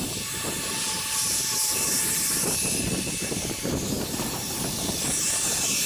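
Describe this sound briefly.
Steady high whine of a battery-powered electric motor spinning a fan, blades or propellers, over a rushing hiss.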